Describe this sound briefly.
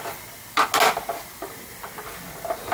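Hard plastic clicking and knocking from hands working on an 18-inch Neewer ring light, fitting its curved snap-on orange filter cover onto the ring. The clicks come at an irregular pace, several in quick runs, with a few short pauses.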